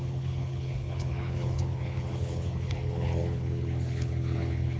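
Steady engine drone with an even pitch, holding at constant speed.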